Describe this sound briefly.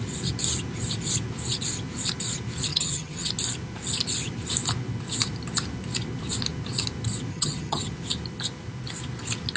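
A paintbrush stroking gesso primer across a masonite board: faint, quick, repeated brush strokes.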